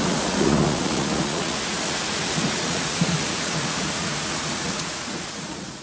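Thunderstorm: heavy rain with thunder rumbling, fading away near the end.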